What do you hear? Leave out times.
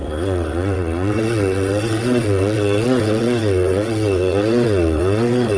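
Kawasaki KDX two-stroke dirt bike engine revving under load on a muddy hill climb.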